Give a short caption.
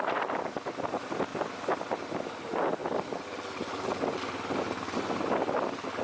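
Toyota Tundra pickup wading through a flooded dirt road.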